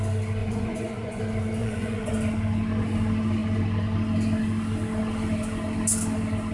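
Elevator car travelling down between floors: the steady hum and tone of its drive and cab. A short sharp click about six seconds in.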